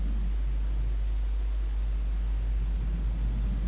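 A pause in the talk with no distinct event: only a steady low hum and a faint background hiss on the recording.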